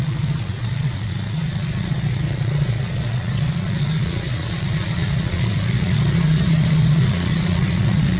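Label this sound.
engine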